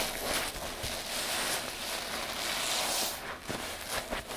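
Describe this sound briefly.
A large soft sponge soaked with dish soap being squeezed and kneaded by hand in thick suds: wet squelching and the crackle of foam bubbles bursting, swelling and easing with each squeeze.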